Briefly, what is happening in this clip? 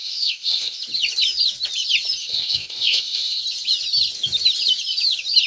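A flock of young chickens peeping nonstop, with many short, high, falling calls overlapping one another and occasional soft taps underneath.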